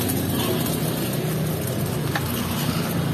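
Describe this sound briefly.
Egg frying in hot oil in a steel wok, sizzling steadily, with a metal spatula scraping and clicking against the pan.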